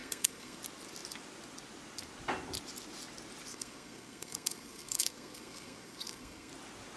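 Scattered light metal clicks and clinks as a bottle cap with split rings and a hook attached is handled and pinched shut by hand.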